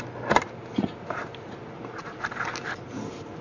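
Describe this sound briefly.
A round metal trading-card tin being opened and handled: light scraping and rustling, with a few sharp clicks and knocks of the lid and tin.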